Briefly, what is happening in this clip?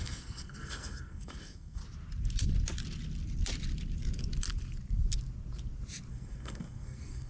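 Dry sticks cracking and clattering as they are broken and stacked into a pit dug in sand, with some scraping of sand: a scattering of sharp cracks.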